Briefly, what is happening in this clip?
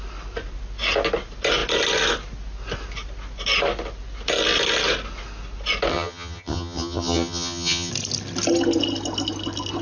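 A cat paws a stainless steel bowl on a wooden floor, and the bowl scrapes and clatters in repeated short bursts.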